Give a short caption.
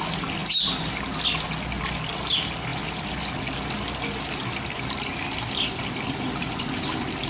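Water from a garden-pond stream trickling and splashing over stones into the pond, with short high sparrow chirps scattered throughout.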